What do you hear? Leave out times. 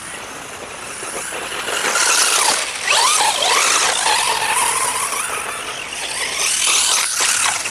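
FTX Vantage 1:10 buggy's 2950kv brushless electric motor whining, with its tyres spraying loose gravel as it drives around a pit. The sound rises and falls several times as it comes near and goes away.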